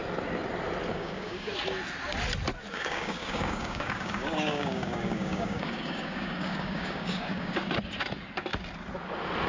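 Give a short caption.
Skateboard wheels rolling on concrete, broken by sharp clacks and knocks of the board on tricks, landings and a fall.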